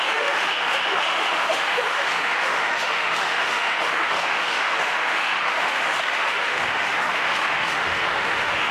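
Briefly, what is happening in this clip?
Audience applauding steadily through a curtain call.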